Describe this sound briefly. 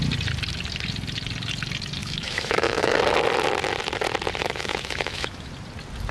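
Chicken pakoda deep-frying in hot oil.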